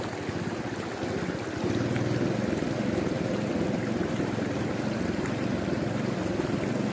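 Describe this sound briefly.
Rushing water of shallow river rapids around boulders, with the steady drone of a small boat engine underneath.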